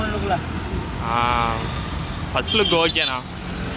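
Steady road traffic noise, with men's voices talking in short stretches over it.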